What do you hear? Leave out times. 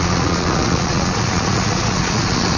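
Tractor-driven multi-crop thresher running steadily: the tractor engine and the thresher's drum and fan make a continuous mechanical hum.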